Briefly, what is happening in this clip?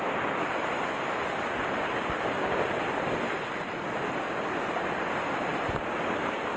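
Sea surf breaking and washing over a rocky shoreline, with wind buffeting the microphone. A few short sharp clicks stand out over it.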